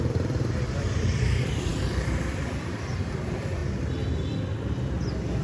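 Street traffic: a steady low engine rumble with motorbikes riding past.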